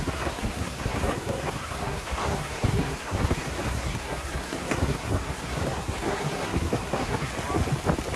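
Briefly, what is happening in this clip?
Heavy rain and strong gusting wind in a thunderstorm, the rain pelting a boat's deck and the wind buffeting the microphone in a steady low rumble.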